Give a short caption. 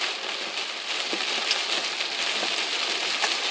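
Heavy typhoon rain falling on a moving car's roof and windshield, heard from inside the cabin: a dense, steady patter of drops that swells a little now and then.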